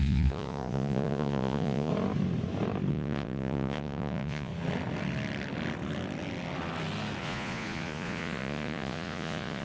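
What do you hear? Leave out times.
Racing ATV (quad) engines running hard, several at once, their pitch climbing and dropping as they rev.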